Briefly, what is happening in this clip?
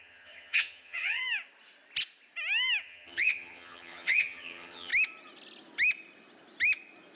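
Squirrel cuckoo calling, a series of short arched notes that rise and fall in pitch.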